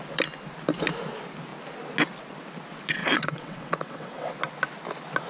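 Footsteps on a muddy woodland path, with irregular sharp snaps and cracks of twigs and dead branches underfoot, about eight in all.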